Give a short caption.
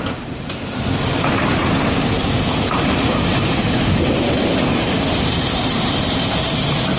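Construction-site machinery running: a loud, continuous engine noise with a steady low hum and a hiss above it.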